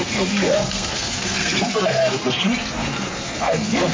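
Water splashing steadily out of the cut-off rear of a model horse in a fountain display, with a voice speaking briefly at times over it.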